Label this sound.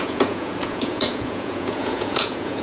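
rubber band loom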